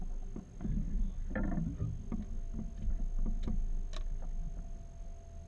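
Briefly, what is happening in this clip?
Water slapping against a small boat's hull as it drifts, over a steady low rumble.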